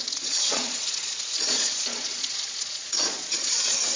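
Stuffed baby brinjals in green coriander masala sizzling in a little oil in a kadai, with a spatula stirring and scraping through them in several louder strokes.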